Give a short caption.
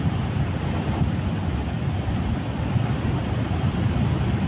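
Flooded mountain river in spate: a loud, steady rush of fast, silt-laden water.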